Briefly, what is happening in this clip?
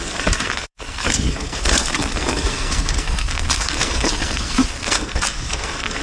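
Mountain bike riding fast down a rocky trail covered in dry leaves: tyres crunching over leaves and rock, the bike rattling with many small knocks, over a steady low rumble of wind on the helmet microphone.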